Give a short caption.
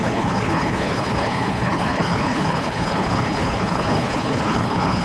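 Helicopter engine and rotor noise in flight: a steady, unbroken drone with a thin high whine running through it.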